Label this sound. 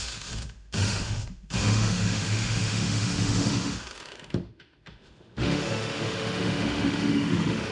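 electric knife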